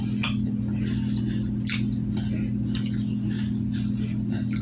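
Close-up mouth sounds of people chewing a milk chocolate almond bar, with a few sharp clicks (the loudest right at the start, others about half a second and one and a half seconds in), over a steady low hum.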